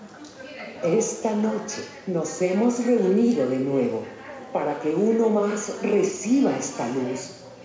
Plaça de Gran Canaria, Bolulla, Alicante, Espagne - Bolulla - Espagne - Cinéma en plein air
Bolulla - Province d'Alicante - Espagne
Cinéma en plein air
Ambiance 1
ZOOM F3 + AKG 451B
Alacant / Alicante, Comunitat Valenciana, España, 15 July 2022, 21:45